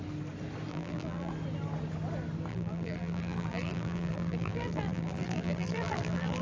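A steady low motor hum, with faint distant voices through the middle of it.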